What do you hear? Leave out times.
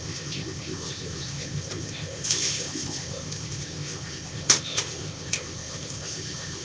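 A tap running.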